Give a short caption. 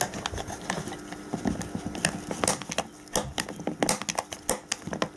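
Fingers handling the plastic rotation-switch parts inside an opened cordless drill housing: irregular clicks, taps and rustles.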